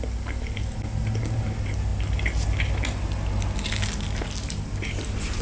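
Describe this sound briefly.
Close-miked chewing and biting of a toasted chicken quesadilla: soft wet mouth clicks and smacks scattered throughout.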